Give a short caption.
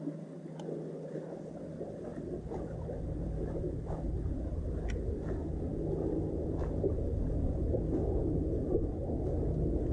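Bass boat sitting on the water, with a steady low rumble of wind and lapping water.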